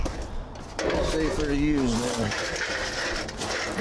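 Clicks and rattles of a metal sawhorse and a wooden board being handled and set down on gravel, with a man's drawn-out voice briefly in the middle.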